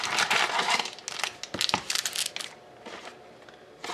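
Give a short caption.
Foil wrappers of Upper Deck SP Authentic hockey card packs crinkling and rustling as the packs are lifted out of the box and stacked. Light taps come as the stacks are squared up on the table.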